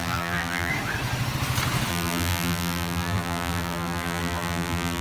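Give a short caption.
A motor vehicle engine running at idle.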